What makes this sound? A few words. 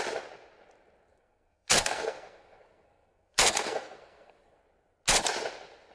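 rifle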